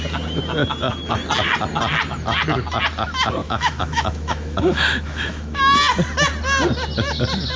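Person snickering in quick repeated bursts, breaking into a high, wavering laugh about six seconds in.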